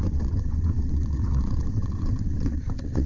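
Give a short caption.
Wind rumbling on the microphone of a camera riding along with a cyclocross bike over a bumpy grass course, with scattered clicks and rattles from the bike.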